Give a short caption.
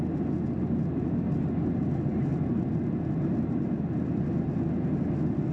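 Steady cabin noise of a Boeing 737-800 in flight, heard from a passenger seat: a loud, even, deep rush of airflow and CFM56 jet engines.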